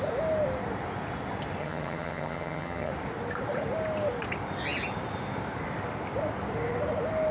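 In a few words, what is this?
dove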